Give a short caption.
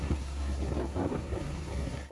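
Light single-engine propeller airplane taxiing, its piston engine running steadily under a strong low rumble.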